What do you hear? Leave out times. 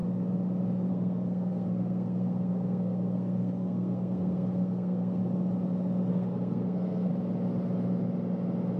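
Aircraft engine droning steadily, heard from inside the cabin: one strong low hum with overtones that holds unchanged throughout.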